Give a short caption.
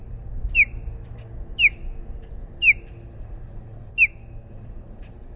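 Osprey calling.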